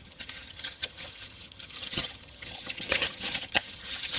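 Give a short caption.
Clear plastic stretch wrap crinkling and crackling as it is handled, with scattered sharp crackles.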